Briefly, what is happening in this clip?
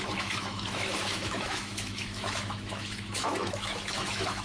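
Water sloshing and splashing irregularly in a plastic basin as soaking clothes are worked by hand and trodden underfoot, over a steady low hum.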